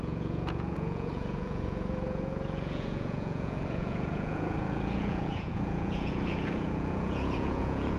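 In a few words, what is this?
go-kart engine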